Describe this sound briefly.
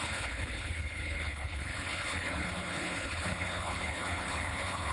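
Formula Mazda race car's rotary engine at full racing load, heard from on board. Its pitch climbs in long pulls and drops back at each gear change or lift, about half a dozen times, over a steady low rumble of wind and road noise.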